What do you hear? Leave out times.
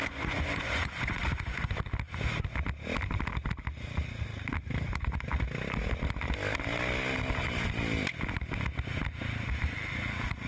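Dirt bike engine running hard on a motocross track, its pitch repeatedly rising and falling as the throttle is opened and closed through the gears, under constant noise and clatter from the ride.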